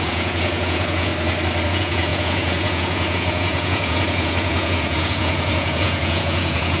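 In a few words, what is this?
truck engine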